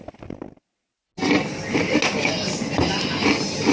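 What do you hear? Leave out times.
Cooked rice being crumbled and rubbed by hand on a woven plastic sack: a dense, loud crackling rustle.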